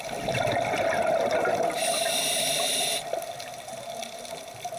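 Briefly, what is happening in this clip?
Underwater scuba breathing through a regulator.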